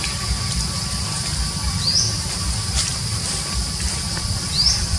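Outdoor ambience: a bird gives a short rising chirp twice, about two and a half seconds apart, over a steady high insect drone and a constant low rumble.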